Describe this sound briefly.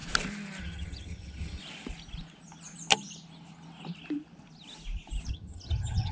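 Small birds chirping and twittering, with a few sharp clicks.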